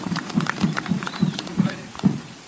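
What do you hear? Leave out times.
A group of people applauding, with separate hand claps heard one by one.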